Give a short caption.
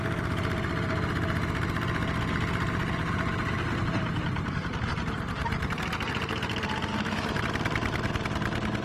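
Two-wheel walking tractor's single-cylinder diesel engine running while pulling a trailer loaded with rice sacks.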